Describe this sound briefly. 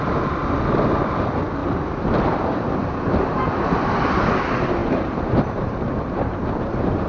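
Steady wind and road noise heard from a vehicle moving along a road, with traffic passing close by and swelling louder now and then.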